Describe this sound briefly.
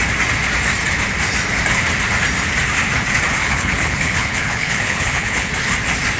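A train running along the rails, its wheels clacking over the rail joints under a steady rushing noise.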